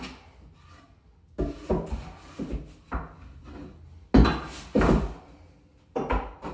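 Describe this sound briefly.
Wooden boards and blocks knocking and scraping against each other and the floor as they are shifted and wedged under a cast iron radiator. The knocks come irregularly.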